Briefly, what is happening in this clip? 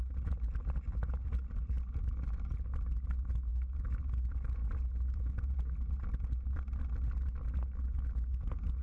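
Wind buffeting the microphone of a camera on a mountain bike riding fast down a dirt trail: a steady low rumble over tyre noise, with many scattered rattles and clicks from the bike.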